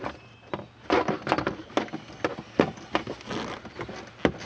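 Ratchet with a T50 Torx bit loosening a seatbelt anchor bolt: a series of uneven clicks and knocks.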